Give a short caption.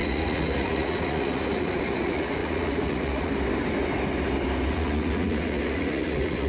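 Electric multiple-unit train, a Stadler Flirt, rolling along the platform track with a low rumble and steady high-pitched whining tones.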